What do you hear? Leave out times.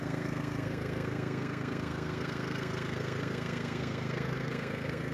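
Lawn tractor's small engine running steadily while towing a box trailer across the grass.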